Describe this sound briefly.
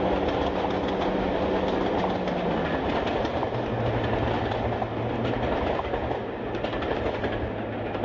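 Class 55 Deltic diesel locomotive hauling a train, its twin Napier Deltic two-stroke engines working under load, with a steady engine drone and wheel clatter.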